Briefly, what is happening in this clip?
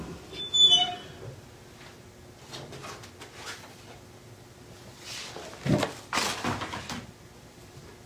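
A heat press being opened.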